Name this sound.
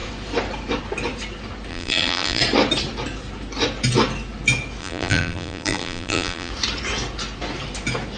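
cutlery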